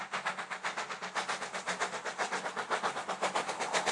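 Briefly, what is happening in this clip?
Steam locomotive working a train.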